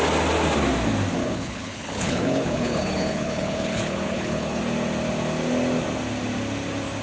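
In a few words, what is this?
forklift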